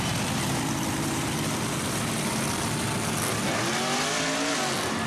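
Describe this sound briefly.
Monster truck engines running loudly and steadily, with a truck revving up.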